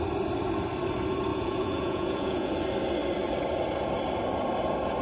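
Motor-driven sprayer running steadily and evenly while the wand sprays a motor oil and diesel fuel mix onto the top of a pine fence post.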